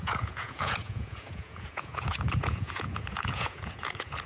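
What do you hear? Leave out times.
A small cardboard toy-car box and its packaging being handled and opened.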